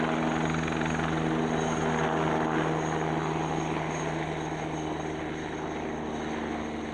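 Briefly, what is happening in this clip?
Eurocopter Tiger attack helicopter flying close by: steady rotor and twin-turboshaft engine sound with a high turbine whine.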